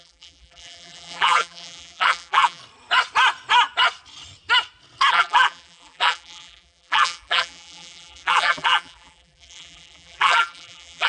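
Poongsan dog barking repeatedly in short bursts of one to three sharp barks with brief pauses between, in an aggressive territorial standoff with another dog over home turf.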